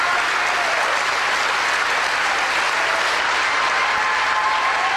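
Audience applauding steadily, with a few voices calling out above the clapping.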